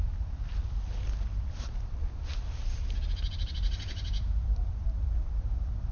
muddy path and already wet shoes, birds sing and flutter, river gull and hydro power plant from afar
Markovci, Slovenia, 15 November 2012, 15:51